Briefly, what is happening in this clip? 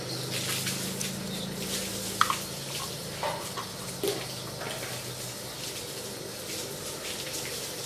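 Hot oil sizzling steadily in a wok with lemongrass, lime leaves and chillies.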